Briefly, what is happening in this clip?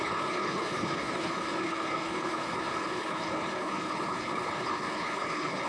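Honda Ruckus scooter's single-cylinder four-stroke engine running steadily at cruising speed, a constant drone with a steady hiss of road and wind noise over it.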